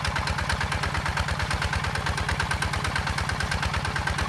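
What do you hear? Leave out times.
Single-cylinder diesel engine of a HINOTA HG Gold 155 DI walk-behind tractor chugging steadily in rapid, even beats while pulling its rotary tiller through dry soil.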